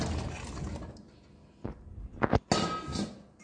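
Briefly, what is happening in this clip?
Whole figs tipped from a metal colander into a stainless steel pot of sugar syrup.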